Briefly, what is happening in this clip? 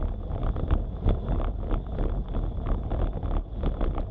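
Wind buffeting the microphone of a bike-mounted action camera on a moving road bike, a steady low rumble with fast flutter, mixed with the hiss of tyres on a wet road.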